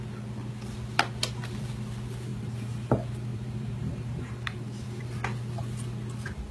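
Light clicks and taps of a kitten's paws and claws on clear plastic tubs, a few scattered strikes, over a faint steady low hum that cuts off near the end.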